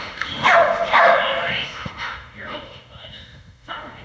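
A dog barking twice in quick succession, two short sharp barks a little under a second in, followed by fainter sounds.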